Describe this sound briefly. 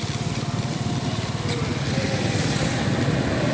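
Small motor scooter engine running as it is ridden, heard from the rider's seat.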